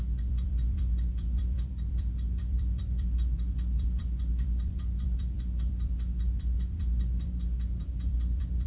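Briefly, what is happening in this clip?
German-made hand-wound mechanical clock in a porcelain case, ticking fast and evenly as its movement runs.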